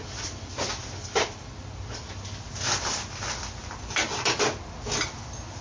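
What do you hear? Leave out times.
Scattered clicks and knocks of hand tools and parts being handled on a dirt bike during a teardown, over a steady low hum.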